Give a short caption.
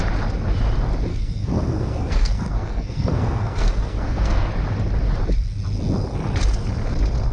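Heavy wind buffeting on an action camera's microphone, with mountain bike tyres running over a dirt trail at speed.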